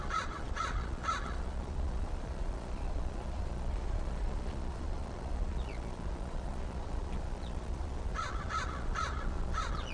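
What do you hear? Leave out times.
American crow cawing in two series of about four caws each.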